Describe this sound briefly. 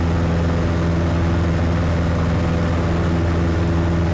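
Citabria's propeller engine at takeoff power, heard from inside the cockpit.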